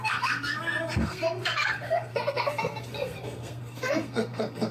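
A young child laughing in short bursts, with one low thump about a second in, over a steady low hum.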